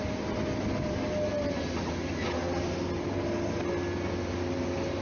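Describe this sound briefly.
Radio-controlled hydraulic excavator working: a steady motor-and-pump whine over a low hum, its pitch wavering slightly as the arm and bucket move. Scattered short clicks from the machine and the earth it handles.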